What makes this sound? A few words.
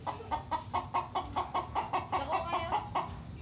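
chicken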